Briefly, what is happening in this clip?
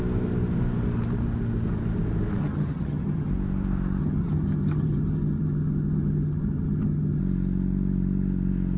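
Sportbike engine running at a steady cruising pitch with low wind rumble on the microphone.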